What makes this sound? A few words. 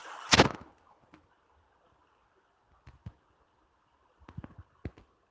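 creek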